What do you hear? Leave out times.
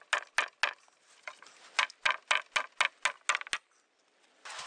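Hatchet chopping into a birch pole.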